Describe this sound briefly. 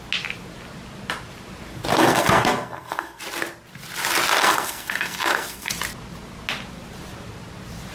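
Toy plastic-paste bond balloons being popped one by one, each giving a sharp, loud snap, about six in all. Between the pops the torn plastic film crinkles and rustles as it is handled.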